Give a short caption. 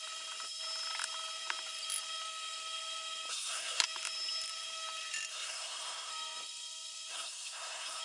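Cast metal coins and clumps of moulding sand being knocked out of a wooden flask into a plastic tub.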